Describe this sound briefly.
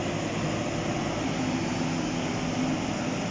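Diesel engine of a JCB tracked excavator running under load as it works its arm and bucket, its note shifting now and then, over a steady rush of fast-flowing muddy floodwater.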